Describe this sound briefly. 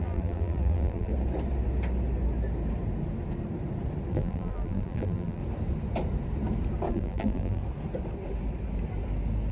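A car driving slowly in city traffic: a steady low engine and road rumble, with voices faintly heard at times.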